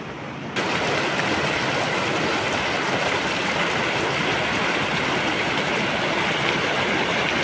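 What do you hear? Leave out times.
Running stream water.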